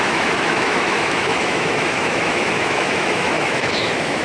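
Steady rush of running water from the creek and falls. A brief faint high sound comes about three and a half seconds in.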